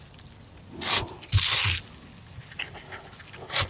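Mostly near silence with a few faint, short rustles and scuffs from gloved hands seasoning a raw tri-tip with a shaker of coarse rub. The longest rustle comes about one and a half seconds in.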